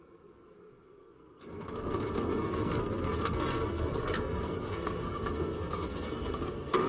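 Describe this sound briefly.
Tram running along its rails, heard from inside the driver's cab as a steady low rumble.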